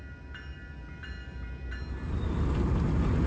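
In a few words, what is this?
freight train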